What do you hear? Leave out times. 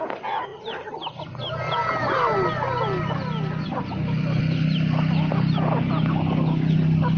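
A flock of young chickens clucking and calling as they feed, many short calls overlapping.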